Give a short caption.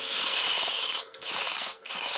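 Wooden blank spinning on a lathe, sanded with hand-held sandpaper wrapped in a rag.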